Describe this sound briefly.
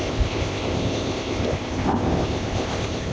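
Wind buffeting the microphone over the steady wash of sea waves against shoreline rocks.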